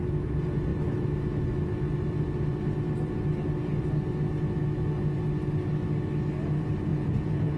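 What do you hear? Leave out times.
Airbus A320 cabin noise while taxiing after landing: the IAE V2500 engines at idle give a steady low hum with several steady tones over it, heard inside the cabin over the wing.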